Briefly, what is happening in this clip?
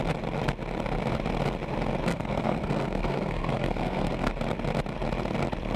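Vintage racing hydroplane's engine running steadily at racing speed, heard from on board with the rush of wind and water; loud and unbroken throughout.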